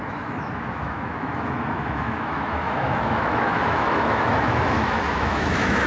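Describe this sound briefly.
Cars passing on a street one after another, each swelling up and fading away.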